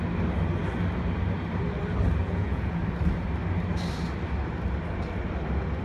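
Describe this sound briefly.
M-24 museum tram running along the street, heard from inside the car: a steady, loud low rumble of wheels and running gear on the rails, with an occasional sharp click or knock.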